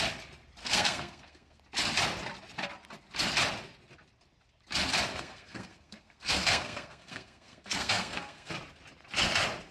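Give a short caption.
Hydraulic lowrider Chevrolet Monte Carlo doing a car hop.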